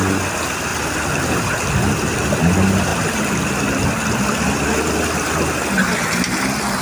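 Off-road 4x4's engine running, its pitch rising and falling several times as it is revved.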